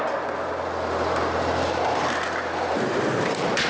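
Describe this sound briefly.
Skateboard wheels rolling and the board sliding along a ledge, with several sharp clacks of the board hitting the ledge and the floor.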